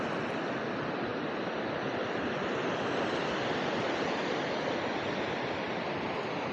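Waterfall rushing: a steady, unbroken roar of falling water.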